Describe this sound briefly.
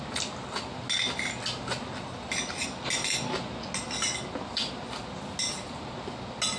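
Metal spoon clinking and scraping against a ceramic bowl while scooping rice, a dozen or so short, irregular clinks.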